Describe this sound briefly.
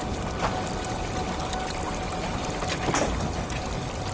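Running water from a tiered garden fountain, a steady soft trickle and splash.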